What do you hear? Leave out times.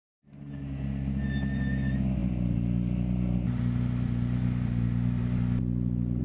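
Ford Fiesta RRC rally car's turbocharged four-cylinder engine running hard on a gravel stage.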